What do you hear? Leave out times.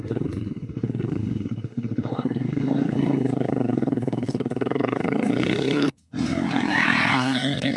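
Small racing motorcycle engine running steadily at idle.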